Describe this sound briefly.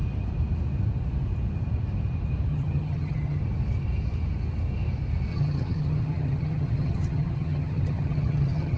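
Cabin noise of an N700A Shinkansen bullet train running at about 280 km/h: a steady deep rumble with a faint high whine above it.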